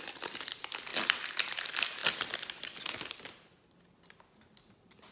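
Foil wrapper of a Pokémon booster pack crinkling and tearing as it is opened by hand, a dense crackle that stops about three and a half seconds in. After that only faint clicks are heard as the cards are handled.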